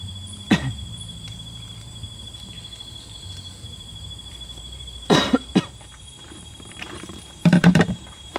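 Crickets and other night insects calling in a steady, high chorus. It is broken by a few sudden short noises: one about half a second in, and louder ones near five and a half and seven and a half seconds in.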